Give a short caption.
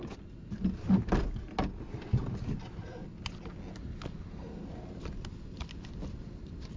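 Knocks and clicks of hands and tools on an air handler's sheet-metal cabinet and panels, over a steady low hum.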